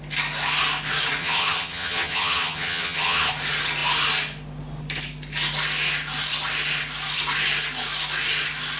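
Small steel block rubbed back and forth by hand on an abrasive sheet on a flat table, about two strokes a second, with a pause of about a second halfway through. This is hand-lapping a face flat in place of a surface grinder.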